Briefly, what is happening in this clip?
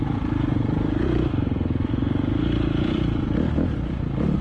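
Four-stroke single-cylinder dirt bike engine under way on a trail, its revs rising and falling constantly as the rider works the throttle through the bends.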